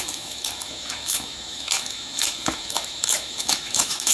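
Webcam packaging being opened by hand: faint, short crackles and clicks, about two a second and irregular, as the packing is pulled and handled.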